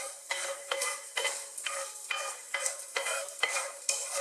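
A metal utensil scraping and knocking crisp bacon out of a stainless steel sauté pan into a Dutch oven. It strikes about twice a second, and each stroke rings on briefly, over sizzling bacon fat.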